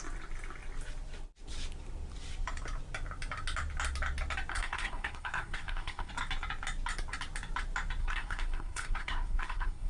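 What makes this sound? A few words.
pouring and stirring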